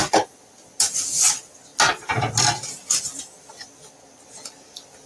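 Desk handling noises as cardstock and a thin metal cutting die are shifted into position: a few sharp taps and short rustles in the first half, then quiet handling.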